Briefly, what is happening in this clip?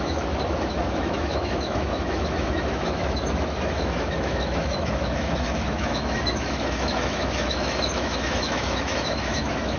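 New Holland 848 round baler running, its bale-chamber chains and slats turning with a steady, dense rattle over a low, even hum.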